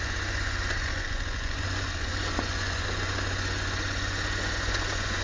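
BMW F850GS Adventure's parallel-twin engine running steadily as the bike rides along at an even pace, a low, unchanging rumble.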